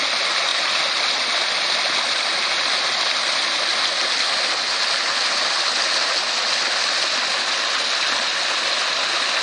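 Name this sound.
stream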